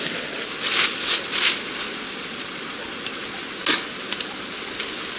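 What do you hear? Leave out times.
Hatchet chopping thin stems and brush.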